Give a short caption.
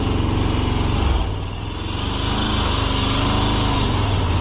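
Adventure motorcycle engine idling with a few clicks and knocks.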